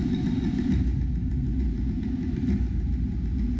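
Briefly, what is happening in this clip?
A loud, deep rumble from a live stage show's sound system.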